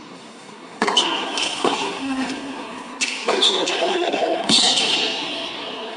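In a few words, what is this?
tennis ball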